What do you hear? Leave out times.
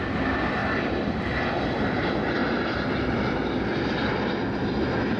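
Airbus A330 freighter's twin jet engines at takeoff power as it climbs out.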